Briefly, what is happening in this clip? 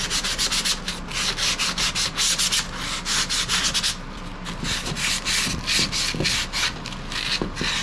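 A folded sheet of sandpaper rubbed by hand along the cut edges of an MDF brace in quick back-and-forth strokes, with a couple of light knocks of the board.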